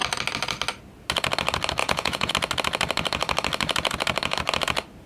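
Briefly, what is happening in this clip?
Fast typing on a Redragon K631 PRO SE mechanical keyboard.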